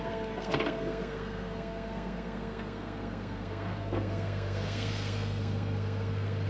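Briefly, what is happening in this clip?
Hyundai HX85A excavator running, a steady engine drone with a steady higher tone, a few scattered clunks and two short hisses.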